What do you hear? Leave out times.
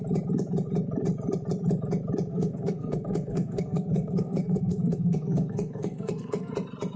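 Small single-cylinder motorized-bicycle engine with a standard bore idling with a steady, even pulse.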